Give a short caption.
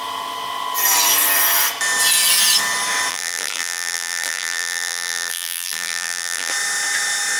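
Wood pieces and the crosscut sled sliding and scraping across a table saw's top in four short strokes, with a few sharp light knocks as blocks are set down. The saw itself is not running.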